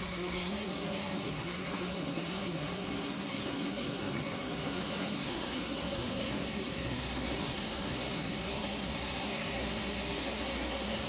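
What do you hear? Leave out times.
Diesel engine and hydraulics of a Caterpillar 315D L hydraulic excavator working as it digs, swings and loads a dump truck: a steady engine drone whose tones strengthen and fade as the arm works.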